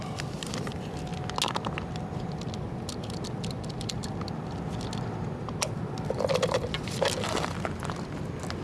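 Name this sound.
fishing tackle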